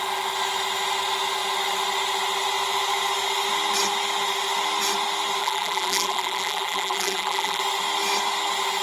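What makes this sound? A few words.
CNC router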